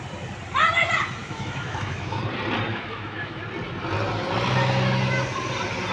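People's voices outdoors, with one short raised call about a second in, over a constant background din. A low steady drone sounds for about a second and a half, ending about two thirds of the way through.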